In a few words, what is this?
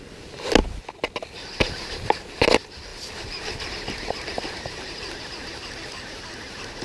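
fishing reel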